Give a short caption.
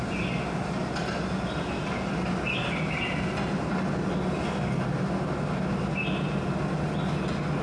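Outdoor ambience from a video clip played back over room speakers.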